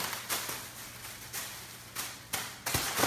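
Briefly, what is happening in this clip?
A thin plastic bag crinkling and rustling in irregular bouts of crackling as a Savannah cat pounces on it, bats it and drags it across a hardwood floor.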